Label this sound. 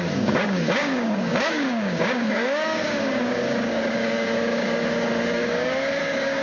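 motorcycle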